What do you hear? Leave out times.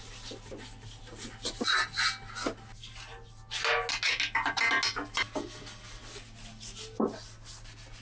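A string of short workshop handling sounds: a rag rubbing over a cast-iron bandsaw casting, and small metal parts clattering in a steel muffin tin.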